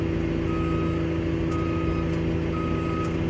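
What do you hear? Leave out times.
Steady diesel engine drone heard from inside a wheel loader's cab.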